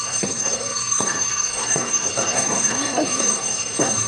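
A bell ringing steadily, with several fixed high tones held together, stopping near the end.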